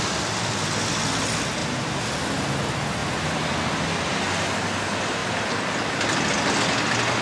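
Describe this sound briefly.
Steady street traffic.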